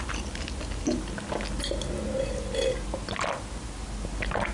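Soft, close-miked chewing and wet mouth clicks of someone eating McDonald's chicken nuggets, then a sip from a glass near the end.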